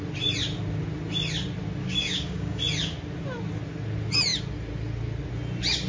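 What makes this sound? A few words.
parakeet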